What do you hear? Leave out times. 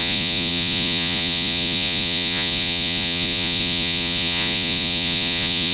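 TIG welding arc on mild steel giving a steady, even hiss as filler rod is fed into a vertical outside-corner weld.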